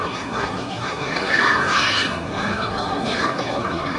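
Young children's high voices calling and chattering over a general background murmur of a crowd, loudest about halfway through.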